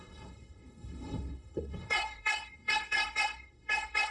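Fisher F44 metal detector giving a run of short, same-pitched target beeps from about halfway in, as a ring is swept past its coil. It is the detection tone for a ring that registers a target ID of 44.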